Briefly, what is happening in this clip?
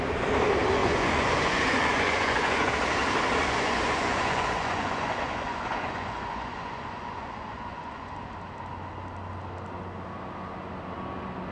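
Captrain Class 66 diesel locomotive approaching.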